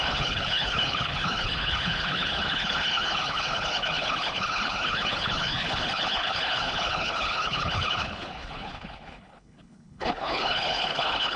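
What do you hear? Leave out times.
RC car's motor and drivetrain whining steadily under power, the pitch wavering slightly.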